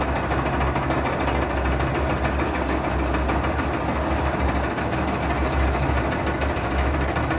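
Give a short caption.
Several small electric wool-spinning machines running together: a steady motor hum with a fast, even rattle.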